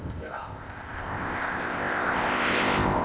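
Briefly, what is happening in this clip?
A car passing by on a city street.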